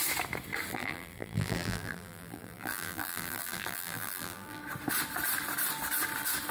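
A potato being slid back and forth over a mandoline slicer's blade, short rasping strokes in a steady rhythm of about three a second. A louder thump comes about one and a half seconds in.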